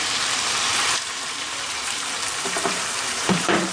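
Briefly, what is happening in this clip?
Beaten egg poured into a hot buttered frying pan, sizzling steadily.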